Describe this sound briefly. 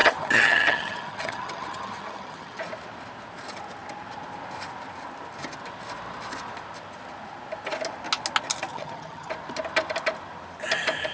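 Replacement brake line being pushed up and worked into place under a car, giving scattered light metallic clicks and knocks against the underbody.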